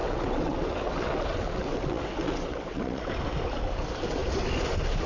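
Wind blowing over the microphone: a steady rushing hiss with irregular low buffeting rumbles.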